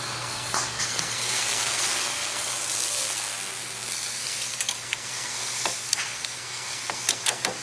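Hydraulic bottle jack being pumped by hand, pushing the rear axle down to make room for a new coil spring, over a steady hum and hiss. Near the end there is a quick run of ticks, about five a second.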